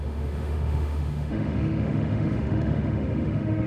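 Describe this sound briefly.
Engine and road noise heard from inside a moving bus.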